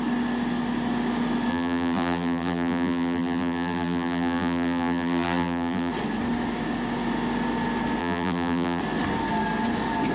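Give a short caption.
Garbage truck engine running steadily with a constant hum, under the knocks and clacks of plastic wheeled carts being handled and tipped into the rear hopper by the hydraulic cart tipper.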